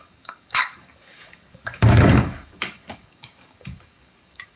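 Small mouth clicks and chewing noises while food is eaten, with one loud, short burst of noise lasting about half a second, about two seconds in.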